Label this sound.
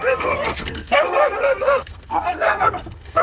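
dog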